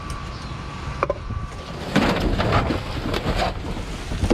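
Cardboard boxes and bagged trash being shifted and rummaged through in a dumpster: scattered knocks and scrapes, then a burst of crinkly rustling about two seconds in.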